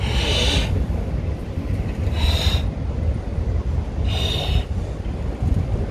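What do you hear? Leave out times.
A person blowing up a large latex balloon by mouth.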